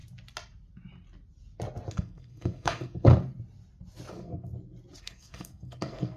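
Tarot cards being handled: a scatter of short rustles, flicks and taps, the loudest a little past three seconds in.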